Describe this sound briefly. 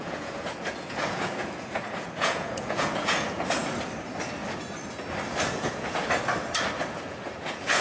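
Covered grain hopper cars rolling slowly past, their wheels clicking and clacking over the track with irregular sharp knocks.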